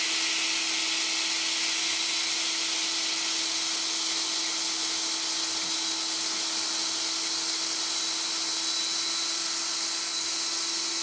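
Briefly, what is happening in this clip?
Mini hobby table saw's small motor running with a steady whine.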